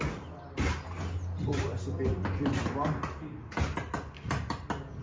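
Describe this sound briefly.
Bricks being laid by hand: irregular taps, clinks and scrapes of a trowel against brick and mortar.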